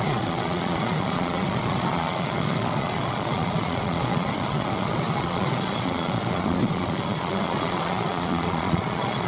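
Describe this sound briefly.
Steady running noise of a parked ATR 72 turboprop's engine: an even rush with a high, constant whine over it, unchanging throughout.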